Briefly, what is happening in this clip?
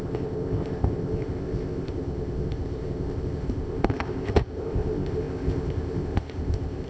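Cabin noise of an ATR 72 turboprop's engines and propellers during landing: a steady loud rumble.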